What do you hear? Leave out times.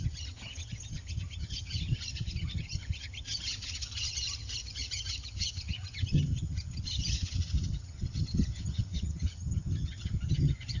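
Wild birds chirping and calling.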